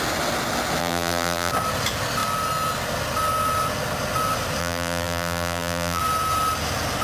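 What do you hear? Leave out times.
Large tracked mining drill rig crawling along.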